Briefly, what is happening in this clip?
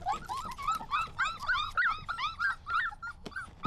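Four-week-old Weimaraner puppies whimpering.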